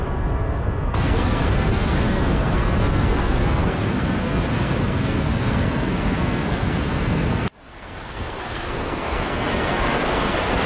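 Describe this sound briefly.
Rushing whitewater: first a waterfall pouring down beside a fish ladder, a dense noise heavy in the low end.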